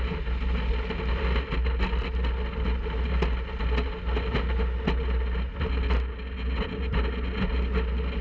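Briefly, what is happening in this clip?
Wooden roller coaster train running at speed along its track, with a continuous heavy rumble and many quick clatters and knocks from the wheels over the rail joints, plus wind buffeting the front-mounted microphone.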